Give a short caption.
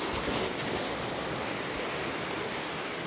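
Sea surf washing over a rocky shoreline, a steady rushing wash, with wind buffeting the microphone.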